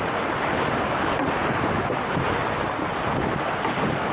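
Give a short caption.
Wind buffeting the microphone over the rush and splash of water along a Laser Radial dinghy's hull as it sails at about 9–10 knots through chop. Short knocks come through now and then.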